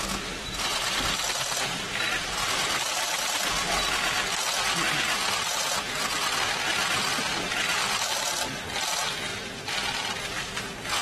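Camera shutters firing in rapid bursts, several cameras overlapping, in runs of about a second with short gaps between.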